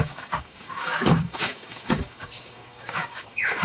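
Steady high-pitched drone of forest insects, with several dull knocks and thumps of footsteps and wood scattered through it.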